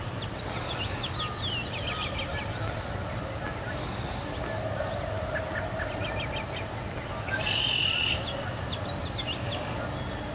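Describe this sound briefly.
Distant woodpecker drumming.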